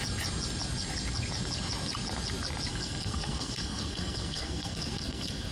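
Insect chirping, a steady high-pitched pulse repeating about six or seven times a second, with a few faint clicks over it.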